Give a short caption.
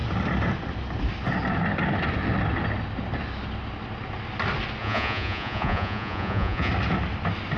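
Mack LE rear loader garbage truck's diesel engine running steadily while recycling is emptied into its McNeilus hopper.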